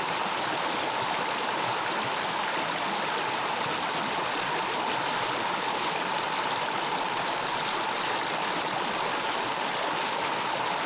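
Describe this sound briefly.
Steady rush of flowing stream water, unchanging throughout.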